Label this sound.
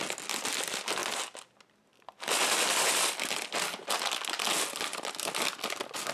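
plastic bag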